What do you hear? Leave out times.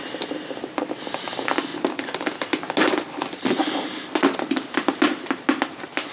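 Small plastic clicks, taps and light rustling of a toy action figure and its plastic parts being handled, scattered irregularly.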